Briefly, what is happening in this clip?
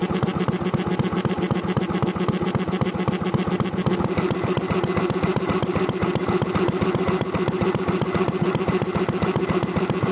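Kubota Auto Engine ON-type kerosene stationary engine (2.5–3 hp, rated 1600–1800 rpm) running steadily, with a fast, even firing beat.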